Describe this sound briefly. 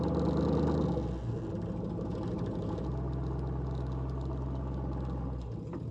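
Truck engine running under load during a recovery pull, its note changing in steps a few times.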